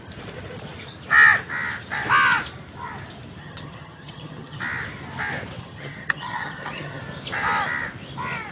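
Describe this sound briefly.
A flock of house crows cawing, short harsh calls from several birds coming at irregular intervals, some in quick runs of two or three.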